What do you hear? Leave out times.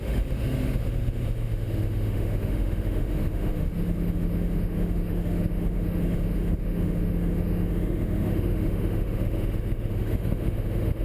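Nissan 300ZX (Z32) twin-turbo V6 under hard driving, heard from inside the cabin.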